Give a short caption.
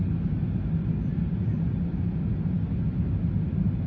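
Steady low drone of the cabin noise inside an Airbus A380 in flight.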